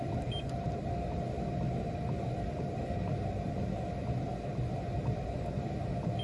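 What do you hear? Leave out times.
Steady low rumble.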